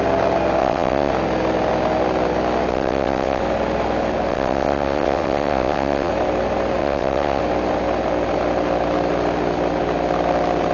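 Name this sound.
airboat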